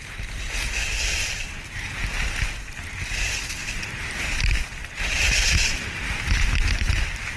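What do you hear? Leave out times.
Skis hissing and scraping over packed snow during a downhill run, with wind buffeting the microphone.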